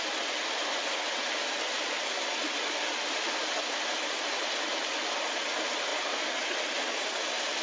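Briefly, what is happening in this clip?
Bulk liquid nitrogen tank venting.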